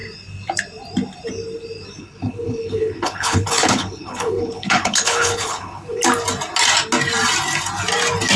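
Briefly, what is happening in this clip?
Metal spoon and ladle stirring milk and rose syrup in an enamel pot, scraping and clinking against the pot.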